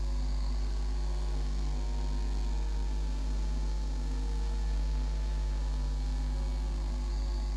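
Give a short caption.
Steady low electrical mains hum with a row of fainter steady tones above it, unchanging throughout.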